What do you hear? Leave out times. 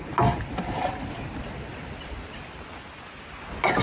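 A metal utensil working in a steel wok of braised quail.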